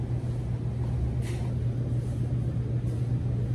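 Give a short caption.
A steady low hum, like an idling engine or a ventilation unit, under a few light clinks of a metal spoon against ceramic dishes.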